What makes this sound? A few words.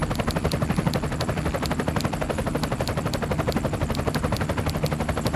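mechanical chatter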